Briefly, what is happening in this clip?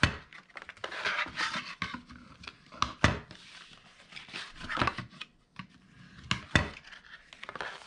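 Cardstock being folded along its score lines and burnished flat: irregular papery scraping and rustling, broken by many sharp taps and clicks against the cutting mat.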